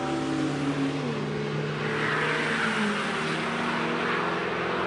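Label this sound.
car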